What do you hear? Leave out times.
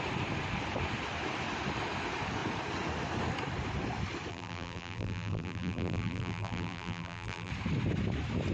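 Wind buffeting the microphone over surf washing on rocks.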